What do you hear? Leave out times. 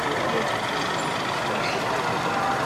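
Steady background din of a busy exhibition hall: a continuous murmur of crowd and machinery with no distinct events.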